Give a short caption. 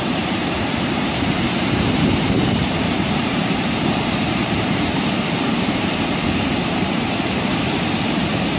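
Steady rushing of fast, muddy floodwater pouring through the openings of a low concrete bridge and churning downstream.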